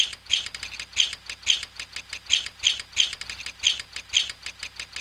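A steady series of short, high-pitched bird-like chirps, repeating roughly two to three times a second.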